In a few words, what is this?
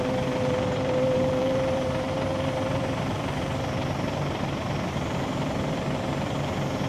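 diesel engine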